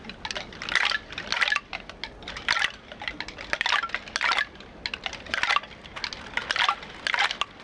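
A group of performers sounding hand-held bamboo percussion together: irregular bursts of dry crackling clatter, about one or two a second, with short gaps between them.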